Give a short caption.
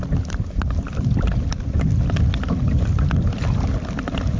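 Wind buffeting the microphone with a steady low rumble, and choppy lake water against a kevlar canoe under way. Many small sharp ticks are scattered through it.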